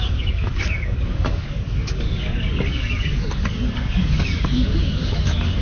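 Small birds chirping and twittering over a steady low rumble, with a scatter of short sharp clicks.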